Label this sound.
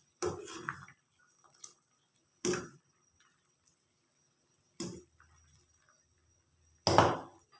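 ladle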